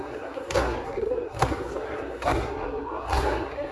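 A large crowd of men beating their chests in unison during maatam: four strikes come together in a steady beat, a little under one a second. A mass of crowd voices carries on underneath.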